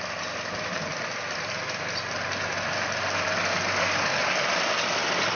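Miniature live-steam traction engine running under way: steady steam hiss with a fast, even patter of exhaust beats, growing a little louder toward the end.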